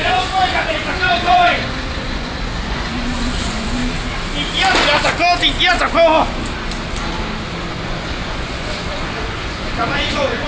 仁化黃昏市場, Dali Dist., Taichung City - in the dusk market
walking in the dusk market, Traffic sound, vendors peddling, Binaural recordings, Sony PCM D100+ Soundman OKM II
Taichung City, Taiwan